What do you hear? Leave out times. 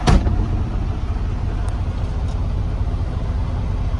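Semi-truck tractor's diesel engine idling steadily, heard from inside the cab.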